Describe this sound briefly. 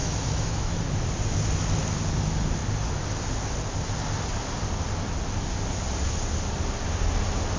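Wind and road noise on a camera riding a moving bicycle, with the steady hum of motor traffic on the road.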